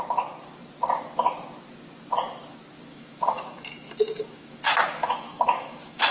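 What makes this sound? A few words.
computer mouse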